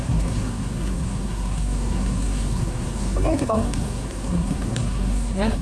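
Gopchang and vegetables sizzling on a hot stone grill pan: a steady frying hiss with fine crackles. Short bits of voice come in twice, about halfway and near the end.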